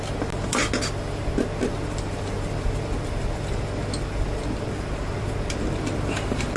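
Light clicks and taps of a wire and small screwdriver handling a plug-in screw terminal block: a few about a second and one and a half seconds in, and a louder pair near the end. Under them runs a steady low hum.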